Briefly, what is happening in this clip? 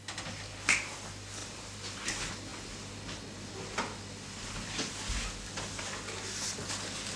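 Handling noises in a small room: a scattering of light clicks and knocks with some rustling.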